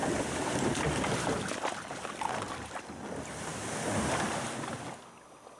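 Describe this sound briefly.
Canoe being dragged through brush.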